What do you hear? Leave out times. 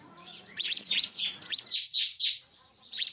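Bar-winged prinia (ciblek) calls.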